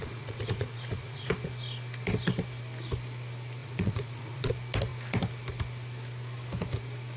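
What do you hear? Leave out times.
Computer keyboard typing: single keystrokes and short irregular runs of clicks with pauses between them, over a steady low hum.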